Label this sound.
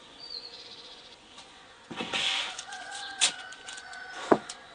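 food mixing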